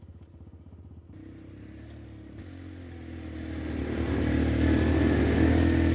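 Sport quad ATV engine running as the machine approaches, growing steadily louder and loudest near the end.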